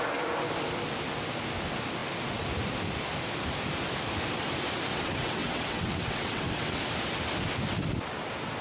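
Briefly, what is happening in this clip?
Tropical cyclone winds with rain, a steady rushing noise.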